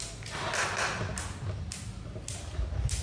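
Hard plastic clicking and tapping from a child's toy ride-on motorbike as its handlebar is handled: a string of sharp, irregularly spaced clicks, loudest around the middle.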